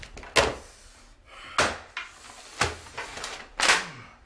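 Four sharp bangs about a second apart, a man banging at an office desk in agitation.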